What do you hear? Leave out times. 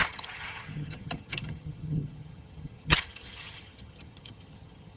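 .22 LR rimfire rifle shots from two bolt-action target rifles, a Savage B22 Precision and a Vudoo V22, firing in turn: six sharp cracks.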